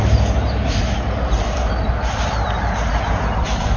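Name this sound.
footsteps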